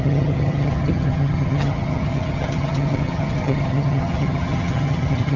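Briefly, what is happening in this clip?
Fishing boat's engine running steadily under way.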